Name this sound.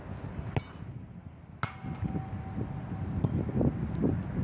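crossbar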